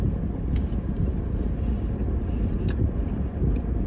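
Steady low rumble inside a parked car, with a few small clicks and crinkles from chewing and burrito wrapper paper, the clearest about a second in and again near the end.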